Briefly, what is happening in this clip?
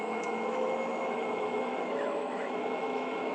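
Electric hydraulic pumps and drive motors of a 1/10-scale hydraulic RC Caterpillar D11 bulldozer running.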